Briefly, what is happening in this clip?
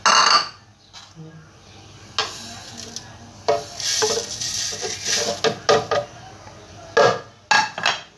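Kitchen handling sounds as ingredients go into a plastic mixer-grinder jar: separate clattering knocks and sharp clinks of dishes and utensils.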